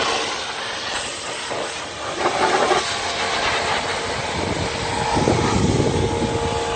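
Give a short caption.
High-pressure washer spraying water into a car's wheel arches and underbody.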